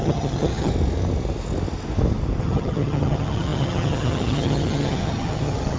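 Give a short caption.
Riding through motorbike traffic on a city street.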